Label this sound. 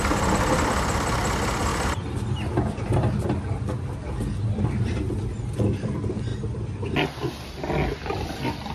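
pigs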